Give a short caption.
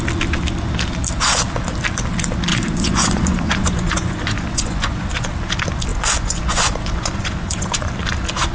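Close-miked wet chewing and mouth sounds of a person eating noodles in a thick sauce, with many scattered smacks and clicks.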